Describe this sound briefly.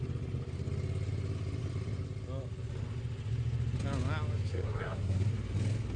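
Predator 670 cc V-twin engine in a golf cart, heard from the driver's seat while driving. It runs hard in long stretches and eases off in between as the throttle is opened and closed.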